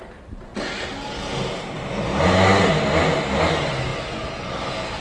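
Motor scooter engine coming on suddenly about half a second in, revving up and dropping back, then running steadily as the scooter pulls away.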